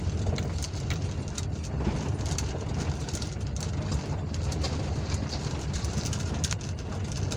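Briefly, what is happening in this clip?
Car cabin noise while driving: a steady low rumble of engine and tyres on the road, with scattered knocks and rattles from the car going over an uneven surface.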